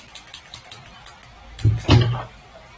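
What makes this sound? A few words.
clicking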